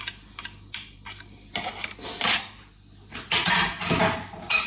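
Scattered clicks and knocks of kitchen handling: a spatula scraping and tapping inside a food processor's plastic bowl of minced chicken, with a few louder knocks about midway and near the end.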